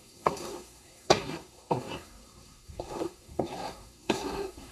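A cooking utensil scraping and stirring scrambled eggs around a frying pan greased with bacon fat, in repeated short strokes a little more than one a second, the eggs frying between strokes.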